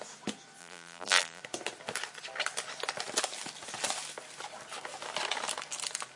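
Cellophane shrink-wrap being ripped and crinkled off a sealed Panini Contenders Optic football card box as it is opened. There is a sharp rip about a second in, then steady crackling and rustling.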